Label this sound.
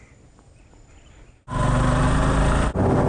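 motorcycle engine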